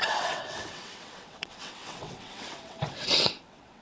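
A woman sniffing and breathing unsteadily while tearful: a breath near the start, a tiny click, and a sharp sniff about three seconds in.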